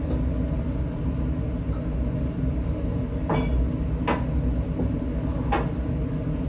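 Glass bottles and a glass graduated cylinder being set down and moved on a lab benchtop: several light clicks and knocks in the second half, over a steady low hum.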